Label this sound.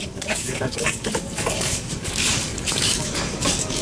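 rustling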